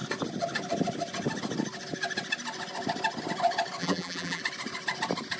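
Hand saw cutting through a stack of clamped wooden boards, the blade rasping back and forth in repeated strokes with a squeaky edge.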